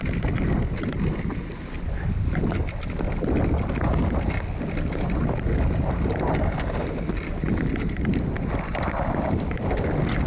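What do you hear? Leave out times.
Mountain bike riding down a dirt singletrack, heard from a camera on the rider: steady wind buffeting on the microphone over the rumble of tyres on the ground, with frequent sharp clicks and rattles from the bike.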